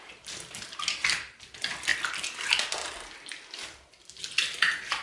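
A large clear slime full of gems and trapped air bubbles being pressed and squished by hand: irregular wet squelching with crackling pops and clicks, coming in short bursts.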